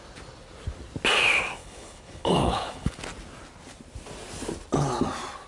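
A man groaning and sighing, three drawn-out breathy sounds a second or so apart.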